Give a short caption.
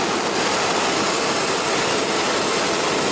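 A jet aircraft turbine running steadily.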